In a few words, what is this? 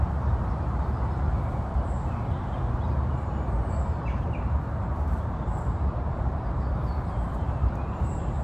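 outdoor ambience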